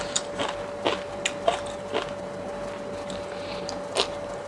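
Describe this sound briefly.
Close-miked chewing of sea grapes, their small beads popping and crunching in quick, irregular clicks. A faint steady hum runs underneath.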